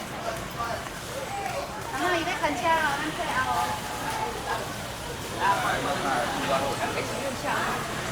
Datong S. Rd., Sanchong Dist., New Taipei City - Walking through the traditional market
Walking through the traditional market
Zoom H4n +Rode NT4